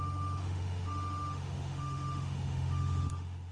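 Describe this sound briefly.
Peterbilt 379 semi-truck's diesel engine running steadily as it backs up.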